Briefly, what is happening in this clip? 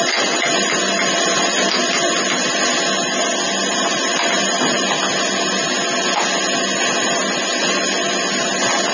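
Milling machine taking a light finishing cut in a metal mould plate.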